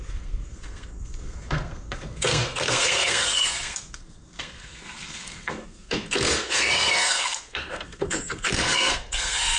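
Cordless impact wrench running in bursts as it spins out the foot-peg mounting bolts on a Honda Big Red 300 ATV: three main runs, about two and a half, six and a half and eight and a half seconds in, with the motor's pitch rising and falling within each, and shorter blips between.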